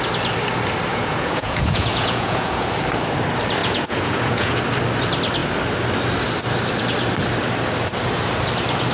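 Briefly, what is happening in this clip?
Outdoor ambience.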